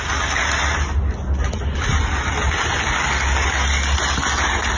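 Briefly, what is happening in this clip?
Small toy RC stunt car's electric motors whirring and its wheels rattling on concrete. The car runs in spurts with a few short pauses, and there are scattered light clicks.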